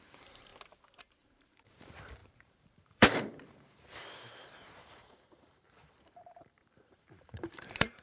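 Two shotgun shots about five seconds apart, the first a little under three and a half seconds in and the louder of the two.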